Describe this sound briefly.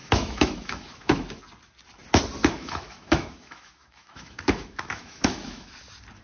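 Kicks and strikes smacking a handheld speed target kick paddle, a long run of sharp slaps. Many come in quick pairs or short runs with brief pauses between.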